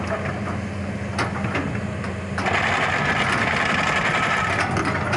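Hitachi 200-class excavator's diesel engine running steadily under load, with a few sharp metal clanks from the track chain. About two and a half seconds in, a louder rasping hydraulic noise comes up for about two seconds as the bucket pulls the machine forward onto its laid-out track chain.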